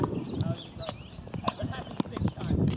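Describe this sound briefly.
Tennis rally on a hard court: racquets striking the ball back and forth, with repeated sharp pops and players' footsteps.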